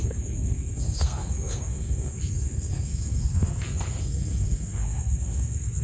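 Crickets trilling steadily in a high, even pulse over a low rumble of background noise, with a couple of faint scuffles from cats tussling on a dirt floor.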